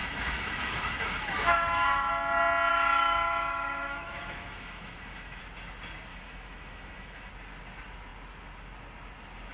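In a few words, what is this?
diesel locomotive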